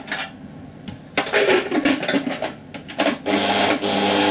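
Plastic clicks and knocks as the bowl and splash guard are fitted on a Bosch stand mixer, then about three and a half seconds in its motor starts and runs steadily, whisking egg whites stiff.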